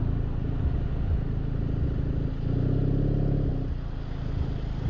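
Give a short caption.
Kia Rondo's exhaust and engine running steadily under way, heard from outside the car over constant road and tyre noise.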